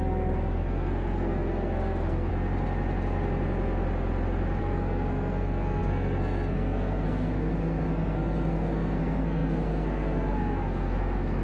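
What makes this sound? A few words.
tractor engine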